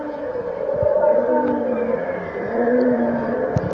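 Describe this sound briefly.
Recorded dinosaur calls from a loudspeaker: several long, low moaning calls that glide slowly in pitch.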